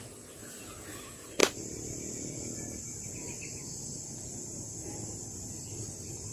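Steady high-pitched drone of an insect chorus, with one sharp click about a second in.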